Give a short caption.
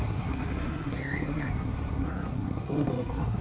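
Enduro dirt bike engine heard from on board at speed, its revs climbing and dropping again and again as the rider accelerates and shifts gears, over a steady rush of wind on the microphone.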